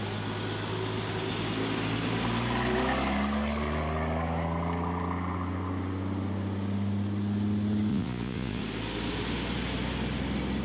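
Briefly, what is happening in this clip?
Old military vehicles driving past one after another: an army jeep.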